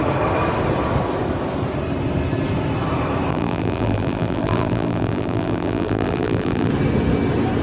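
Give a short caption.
Steady roadside traffic noise with a low rumble and background voices.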